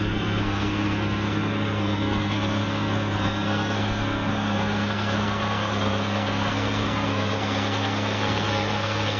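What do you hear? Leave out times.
Ford TW-30 tractor's six-cylinder turbo diesel engine running steadily under load while pulling a working New Holland 4860S big square baler, growing gradually louder as it approaches.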